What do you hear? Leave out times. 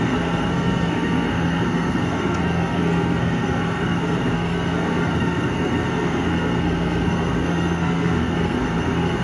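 Steady drone of a Bombardier Dash 8-400 turboprop airliner in flight, heard inside the passenger cabin: an even rushing noise with a constant low hum from the propellers, unchanging throughout.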